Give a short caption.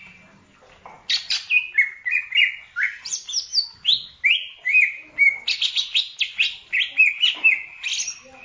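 A male cucak ijo leafbird sings vigorously in loud, fast runs of sharp, down-slurred whistled notes. The runs are broken by short pauses.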